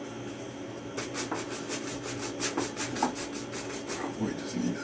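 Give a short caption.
A stiff 2-inch chip brush scrubbing oil paint across a canvas in rapid back-and-forth strokes, blending the sky.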